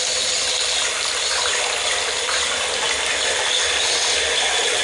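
Bathroom basin tap running hard into a ceramic wash hand basin, a steady splashing gush as the bowl fills with the stopper in.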